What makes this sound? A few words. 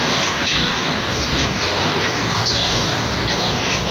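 bird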